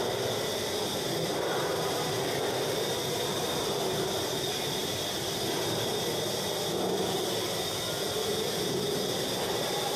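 Steady hiss and room noise with no distinct event, and two slight bumps, about one and a half and six and a half seconds in.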